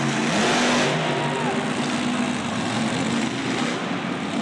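Monster truck supercharged V8 engines revving, the pitch rising and falling over and over above a dense, steady noise.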